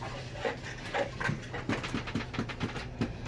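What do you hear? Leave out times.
Handling of an adjustable camera sling strap as it is fitted and adjusted: a run of small clicks and rustles from the strap's buckle and webbing.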